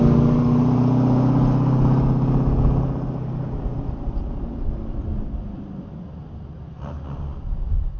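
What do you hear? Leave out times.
5.3-litre LS V8 in a BMW E36, breathing through homemade tri-Y-style headers, accelerating hard with the pitch climbing and dropping at each gear change.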